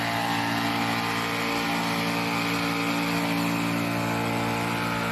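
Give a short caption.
Gas-powered backpack leaf blower running steadily, its engine drone under a strong rush of air from the nozzle as it blows dry leaves and dust across the pavement.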